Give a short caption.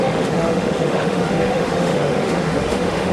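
Busy street noise: steady traffic and background voices.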